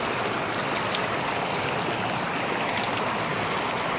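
River water rushing steadily over the shallows, an even hiss with a couple of faint ticks.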